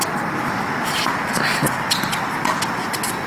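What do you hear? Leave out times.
Tennis rally on a hard court.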